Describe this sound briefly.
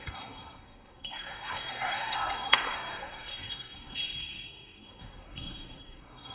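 Basketball game sounds echoing in a gymnasium: the ball bouncing on the hardwood court, sneakers squeaking and players and spectators calling out.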